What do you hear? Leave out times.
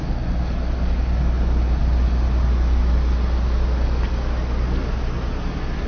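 Ferry Tokashiki's engines running at the berth, a steady low hum with an even background noise of the harbour.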